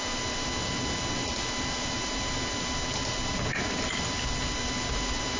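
A handful of faint, irregularly spaced computer mouse clicks over a steady faint hiss.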